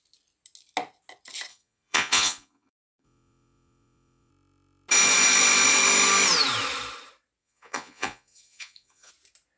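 Electric mixer grinder running in one short burst of about two seconds, grinding roasted fenugreek seeds to powder. Its whine falls as the motor winds down. Plastic clicks and knocks come from the jar being fitted before and handled afterwards.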